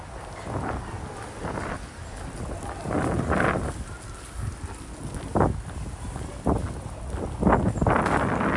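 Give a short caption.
Street ambience heard while walking.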